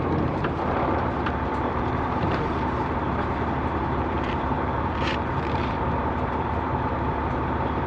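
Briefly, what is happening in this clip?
Semi truck's diesel engine running while the truck creeps forward at low speed.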